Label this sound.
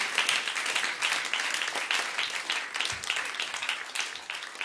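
applause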